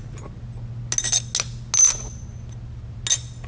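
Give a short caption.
Steel parallels clinking and ringing against each other and the jaws of a Kurt milling vise as they are set in place: scattered sharp metallic clicks.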